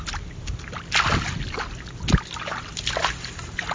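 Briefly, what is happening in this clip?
Hands splashing and sloshing in shallow muddy water, groping along the bottom of a ditch in irregular splashes.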